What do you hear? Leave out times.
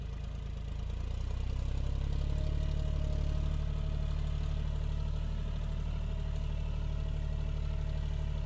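John Deere 5105 tractor's three-cylinder diesel engine running steadily under load while pulling a two-bottom reversible mouldboard plough through the soil, growing louder as the tractor comes closer.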